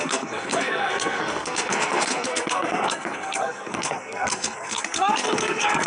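Paintball markers firing in scattered, irregular pops, mixed with indistinct voices calling out across the field.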